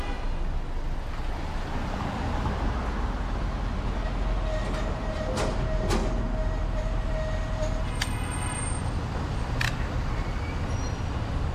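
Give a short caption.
Steady rumble of wind over a bike-mounted camera's microphone and street traffic while cycling along a city bike lane beside queued cars.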